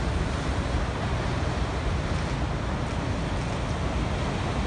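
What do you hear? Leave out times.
Heavy ocean surf from a distant hurricane's swell breaking on a rocky shore: a steady, dense wash of crashing waves, with wind buffeting the microphone.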